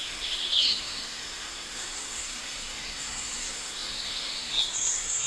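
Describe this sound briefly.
Birds chirping and twittering faintly in short, irregular runs of high, quick chirps over a low steady hiss.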